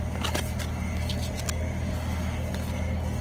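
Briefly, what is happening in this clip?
Pokémon trading cards being handled and flipped off a stack one at a time, giving a handful of short, light card clicks and slides, over a steady low background hum.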